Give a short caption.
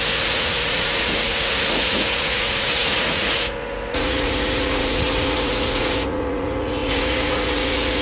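Air spray gun hissing steadily as it sprays clear coat onto a motorcycle fairing, with about five short breaks where the trigger is let go. A steady hum runs underneath.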